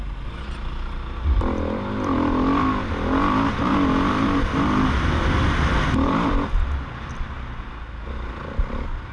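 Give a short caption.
Dirt bike engine running and revving as the bike rides over a rough, rutted dirt track, heard from a helmet-mounted camera, with clattering and knocks from the ride.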